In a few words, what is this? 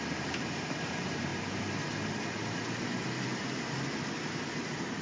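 background noise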